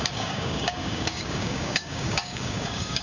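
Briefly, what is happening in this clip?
A metal spatula strikes and scrapes a flat steel griddle in rapid, irregular clacks as it tosses and chops bread cubes frying in butter.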